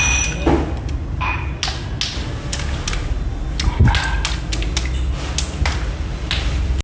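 Water balloons bursting under a shoe on concrete: an irregular series of sharp pops with splashes of water. It stops abruptly near the end.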